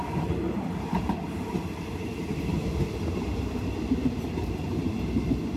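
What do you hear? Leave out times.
Passenger train running along the line, heard from on board: a steady rumble of wheels on the rails with some clickety-clack.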